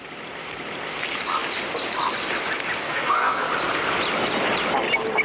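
Goldeneye ducks calling in short, scattered notes over a steady wash of water noise that swells over the first few seconds.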